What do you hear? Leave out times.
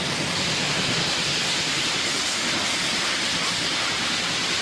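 Class 52 two-cylinder 2-10-0 steam locomotive starting away under load with a heavy train, growing louder as it comes closer.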